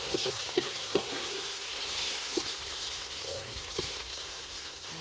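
A spiced paste sizzling in hot oil in a metal wok while a wooden spatula stirs and scrapes it, with several light knocks of the spatula against the pan.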